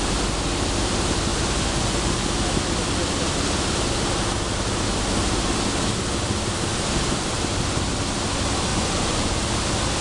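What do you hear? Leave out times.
Sunflower seed dehulling line running: a steady, loud rushing din from the dehullers, screens and separators, with a low machine hum underneath.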